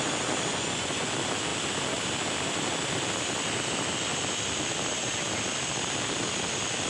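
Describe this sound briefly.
Industrial flatlock sewing machine with edge cutter running at speed as it stitches a hem on knit fabric: a loud, steady whir.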